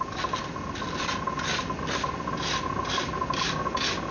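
Rhythmic scraping strokes of a hand tool, such as a file, worked back and forth over a forged steel piece clamped in a vise, about two to three strokes a second.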